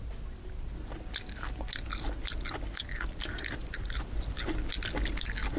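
Close-miked chewing of slimy, hot-and-spicy konjac strips: irregular mouth clicks and smacks, more frequent from about one and a half seconds in.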